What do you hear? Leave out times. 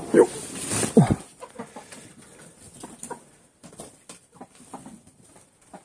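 Domestic hens clucking over a pile of canola greens.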